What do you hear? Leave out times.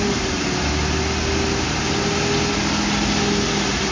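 Tata tipper truck's diesel engine running steadily at raised speed to drive the hydraulic hoist as the dump body tips, its pitch shifting up and down a little.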